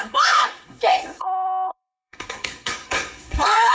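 Startled, high-pitched voices crying out, cut by a steady half-second censor bleep that covers a word. A few sharp knocks come just before a last loud cry near the end.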